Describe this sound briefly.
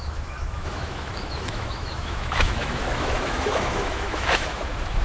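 Outdoor walking sounds: a few footsteps on a tarmac road over a steady low rumble, with faint bird chirps.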